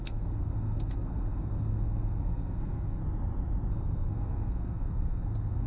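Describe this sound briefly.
Steady low rumble of a car driving along the road, engine and tyre noise.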